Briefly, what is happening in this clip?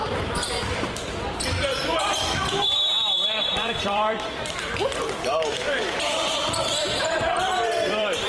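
Basketball game in a gym: a ball bouncing on the hardwood court among players' and spectators' voices.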